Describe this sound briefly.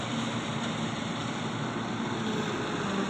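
Tractor engine running steadily at working speed, powering a PTO-driven silage cutter that chops maize stalks for silage. It is a constant, even-pitched hum over a broad mechanical noise.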